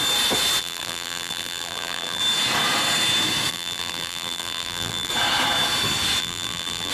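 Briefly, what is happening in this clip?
South Australian Railways steam locomotive RX207 hissing steam as it moves slowly and stands.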